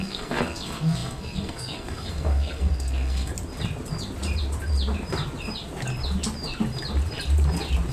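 Chickens calling: a steady run of short, high, falling chirps, about three a second.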